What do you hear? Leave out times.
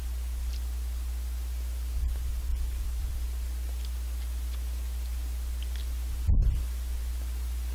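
Steady low hum under a light hiss.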